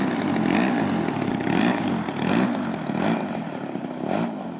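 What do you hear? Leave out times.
Propeller engines of two radio-controlled 3D aerobatic airplanes running.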